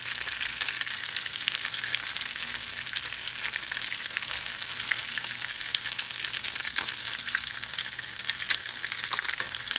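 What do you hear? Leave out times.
Lingcod fillets sizzling and crackling in hot oil in a frying pan.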